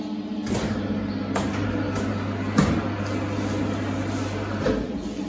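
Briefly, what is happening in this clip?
A steady mechanical hum in a stable under a horse solarium, with a few sharp knocks.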